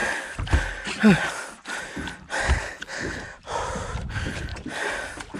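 Heavy, gasping breaths of an angler straining while fighting a fish on a jigging rod, in irregular bursts.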